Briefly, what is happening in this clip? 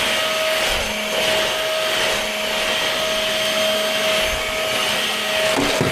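lubluelu 008 cordless stick vacuum running with a steady whine while its floor head is pushed back and forth over a hard wood-look floor. A few sharp clicks and knocks come through now and then.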